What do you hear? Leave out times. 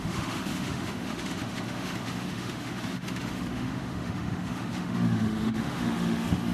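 Tractor diesel engines running steadily under load, with a PTO-driven Mengele trailed forage harvester picking up and chopping grass for silage.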